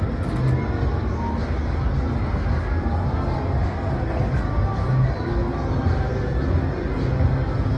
Marina Kalkan, Turkey - 914 distant parties
Distant recording of multiple parties happening in Kalkan city.
AB stereo recording (17cm) made with Sennheiser MKH 8020 on Sound Devices MixPre-6 II.